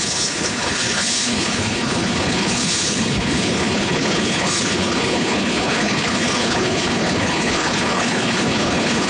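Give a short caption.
Covered hopper cars of a BNSF grain train rolling past: a steady rumble of wheels on rail with clickety-clack over the joints and a faint thin squeal of wheels on the curve.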